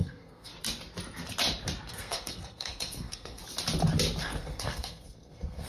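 Siberian husky puppy and adult husky play-wrestling on a hard floor: scattered clicks and scuffles of paws and claws, with a short low dog vocalization about three and a half seconds in.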